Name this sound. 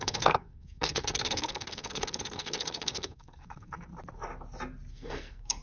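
ratchet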